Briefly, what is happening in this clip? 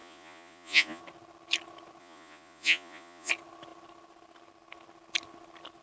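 Close-miked eating of instant noodles: quiet chewing and slurping with about eight short, sharp wet smacks and clicks spread through, over a faint steady hum.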